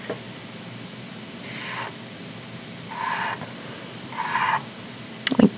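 Black Sharpie permanent marker drawn across paper in three short strokes, about a second apart, as whiskers are drawn.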